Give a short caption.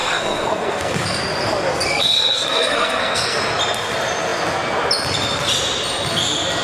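Basketball game sounds in a large, echoing gym: a ball bouncing on the hardwood court, mixed with players' and spectators' voices and scattered short high squeaks throughout.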